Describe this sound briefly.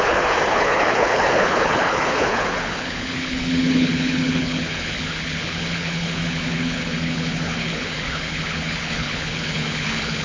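Outdoor pond ambience.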